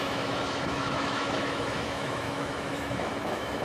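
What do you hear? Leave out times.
GO Transit MP40 diesel-electric locomotive pulling away under power.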